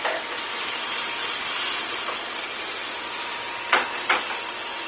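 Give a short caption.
Chicken pieces sizzling steadily on an electric indoor grill.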